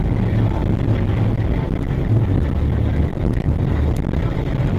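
Steady engine and road noise of a car driving, heard from inside the cabin through a dashcam's microphone, with a low drone underneath.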